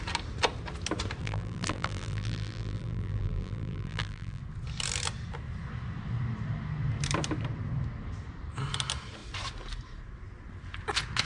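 Metal clicks, taps and short scrapes as a steel exhaust safety spring is stretched with a hooked tool and hooked onto the joint between a Mivv silencer and the link pipe, over a low steady rumble.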